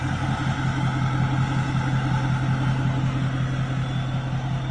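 A 2008 Ford F-250 Super Duty's 6.4-litre Power Stroke V8 turbo-diesel idling steadily with an even, pulsing beat, right after being started.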